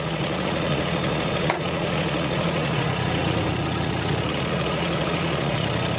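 Mini excavator's diesel engine running steadily, its note shifting slightly about two and a half seconds in, with a single sharp click about one and a half seconds in; the engine sound falls away near the end.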